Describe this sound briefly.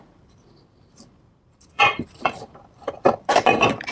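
Small steel parts of a Foley saw filer being taken apart by hand.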